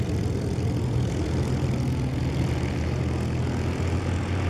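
Piston aero engine of a propeller aircraft running steadily at low power, as when idling or taxiing. The sound drops out for an instant at the very start.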